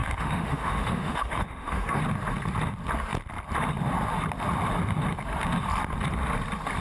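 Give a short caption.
Steady rush of wind and breaking wave water over a board-mounted action camera as a stand-up paddleboard rides a wave, dense and muffled, with a few sudden brief dropouts.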